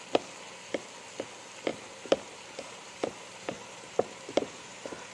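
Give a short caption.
Wooden spoon knocking and clicking against a glass mixing bowl while stirring a chunky chopped filling.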